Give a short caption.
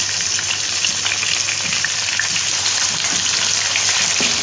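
Raw chicken pieces sizzling and crackling in hot ghee with fried onions in a kadhai.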